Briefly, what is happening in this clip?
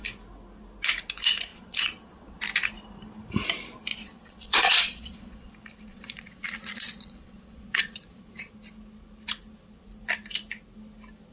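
Small steel parts of a Shimano Alfine 11-speed internal gear hub clicking and clinking as they are handled and worked apart with a small screwdriver: scattered sharp metallic clicks.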